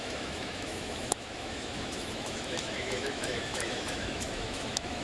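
Baseball stadium crowd, a steady hubbub of many voices, with a sharp click about a second in.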